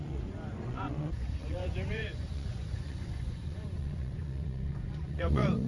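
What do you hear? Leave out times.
A car engine accelerating hard from a standing launch.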